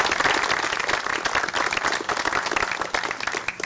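Audience applauding, a dense patter of many hands clapping that thins slightly toward the end.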